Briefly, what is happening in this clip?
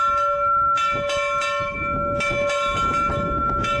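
A bell rung by hand. The clapper strikes again and again in quick clusters of two or three, and the bell's tone rings on steadily between strikes.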